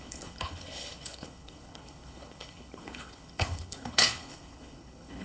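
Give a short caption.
Eating sounds: plastic spoons scraping and clicking against a metal tray of fried kuey teow, with quiet chewing. There are a few separate sharp clicks scattered through an otherwise soft stretch.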